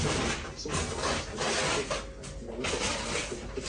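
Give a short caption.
Irregular clicks and knocks of a metal fork against a ceramic soup bowl and plate.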